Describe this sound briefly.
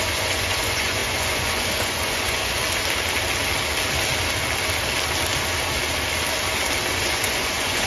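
Tomatoes and onions sizzling steadily in a nonstick frying pan.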